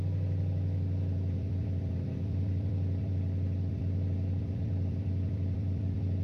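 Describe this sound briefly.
Porsche Panamera GTS twin-turbo 4.0-litre V8.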